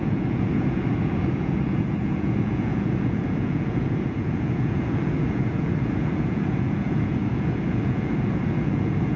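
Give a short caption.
Steady cabin noise inside a Boeing 737-800 on approach, heard from a seat beside the wing: its CFM56-7B turbofan engine and the rushing airflow make an even, deep drone with faint steady tones over it.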